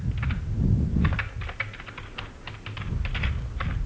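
Typing on a computer keyboard: a quick, irregular run of key clicks, over a low rumble.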